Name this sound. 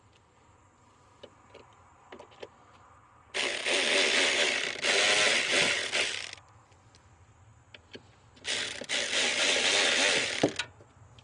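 electric ratchet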